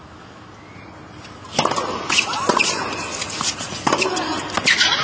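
Tennis ball struck by racquets in a rally: a sharp hit about one and a half seconds in, then more hits roughly a second apart, over a hushed crowd.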